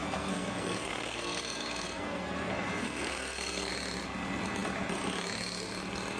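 Philips Cucina electric hand mixer running at its lowest speed, its beaters working thick cake batter in a glass bowl: a steady motor hum under a dense rattle.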